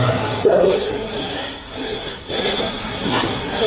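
A man straining through a weight-training set: a low grunt at the start, then a few short, forceful exhales.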